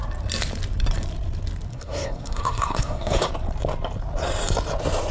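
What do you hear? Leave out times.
Close-up crunching and chewing of a handful of rice mixed with crisp papad shards and raw onion, with crackling as fingers crush the papad into the rice.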